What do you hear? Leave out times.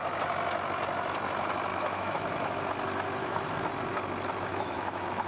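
Fordson Major County Crawler tractor's engine running steadily while pulling a two-furrow trailed plough.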